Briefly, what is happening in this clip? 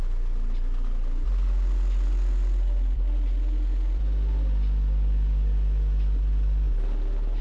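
High-power car audio system, about 32,000 watts into four working 18-inch JVF 4.0 subwoofers, playing deep bass notes at extreme volume.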